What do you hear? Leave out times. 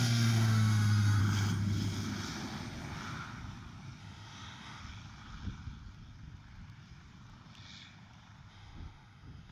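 Single-engine turboprop airplane taking off.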